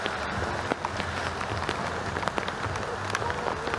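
Rain striking the action camera's case in many scattered clicks over a steady hiss, with the motorcycle's single-cylinder engine running low and steady underneath.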